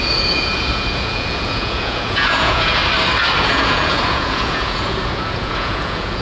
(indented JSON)
{
  "title": "Turfmarkt, Den Haag, Nederland - Construction work",
  "date": "2015-03-04 16:30:00",
  "description": "Pedestrians and other traffic around a big building excavation at the Turfmarkt, Den Haag.\nBinaural recording. Zoom H2 with SP-TFB-2 binaural microphones.",
  "latitude": "52.08",
  "longitude": "4.32",
  "altitude": "13",
  "timezone": "Europe/Amsterdam"
}